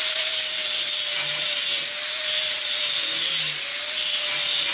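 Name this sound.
angle grinder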